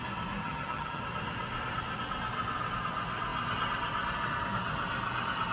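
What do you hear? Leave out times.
Model BNSF Dash-9 diesel locomotive running past with a train of double-stack container cars, making a steady mechanical running sound with a high hum. It grows louder as the locomotive nears.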